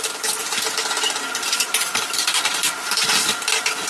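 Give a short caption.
Light, irregular clicks and small scratches of a screwdriver being handled, plastic and metal tapping together.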